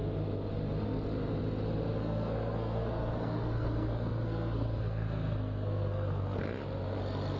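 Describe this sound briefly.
BMW F800GS parallel-twin motorcycle engine heard through its open exhaust, cruising at low, fairly steady revs.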